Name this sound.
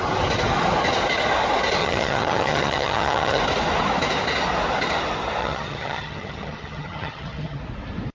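train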